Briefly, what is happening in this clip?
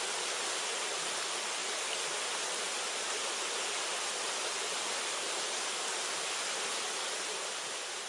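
Steady rush of a fast mountain stream.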